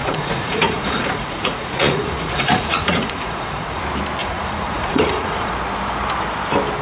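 A few scattered clicks and light taps, the sharpest about one and a half seconds in, as hands work a cable connector loose from the disk backplane inside a steel server chassis.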